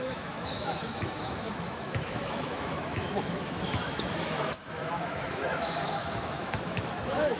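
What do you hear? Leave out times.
Basketballs bouncing on an indoor court floor, with many knocks heard throughout, over a steady murmur of many voices echoing in a large sports hall.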